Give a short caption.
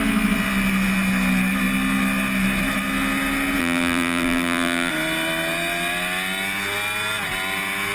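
Yamaha YZF-R6 (5EB) inline-four sports bike engine heard onboard at a race start.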